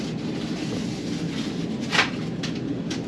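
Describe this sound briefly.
Steady low rumble of a large passenger ferry's engines and hull, heard on board.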